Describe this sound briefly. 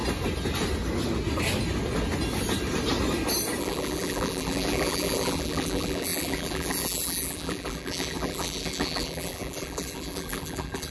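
Freight train of tank cars and covered hoppers rolling past, wheels clicking over rail joints.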